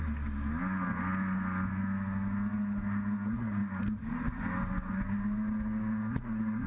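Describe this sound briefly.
Kawasaki SX-R 800 stand-up jet ski's two-stroke twin engine running hard and steady, its pitch dipping briefly and climbing back several times as the throttle is eased and reopened.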